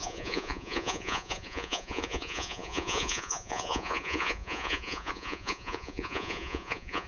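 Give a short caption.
A person eating sausage stew close to the microphone.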